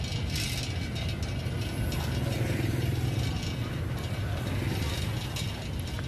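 Cycle rickshaw rolling along a city street: a steady low rumble with light mechanical rattling and clicking from the rickshaw.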